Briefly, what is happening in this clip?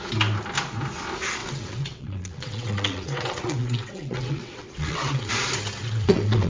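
Water trickling and running under a kitchen sink unit, with a few knocks as a plastic bowl is set down beneath the copper pipework to catch it.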